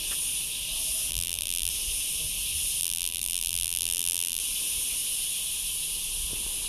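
Steady, high-pitched insect chorus droning without a break, a loud shrill hiss from the forest trees.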